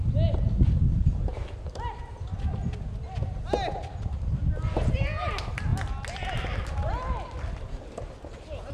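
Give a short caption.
A soft tennis rally: the rubber ball is struck by rackets and bounces off the court in sharp knocks, and players' feet move on the court. Voices and shouts come and go throughout, over a steady low rumble.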